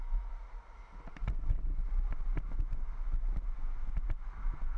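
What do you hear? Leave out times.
Wind buffeting the microphone over the rumble of a Trikke's small wheels rolling on pavement.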